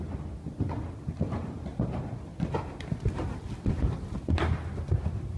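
Horse's hoofbeats on sand arena footing as it is ridden past at close range, a run of irregular dull strikes that are loudest as the horse passes right by about three and a half seconds in.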